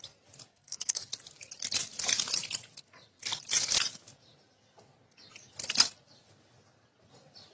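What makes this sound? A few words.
water splashing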